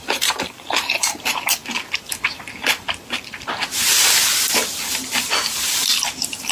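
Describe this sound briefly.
A person biting and chewing whole raw shrimp in a chili marinade, with many sharp clicks and wet crunches.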